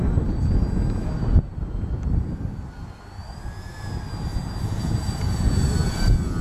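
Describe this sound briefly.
Radio-controlled scale model Cessna 310 twin flying overhead, its motors giving a thin, wavering high whine over a steady low rumble.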